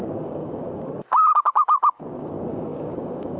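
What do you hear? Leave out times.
Zebra dove (perkutut) challenge call used as a lure.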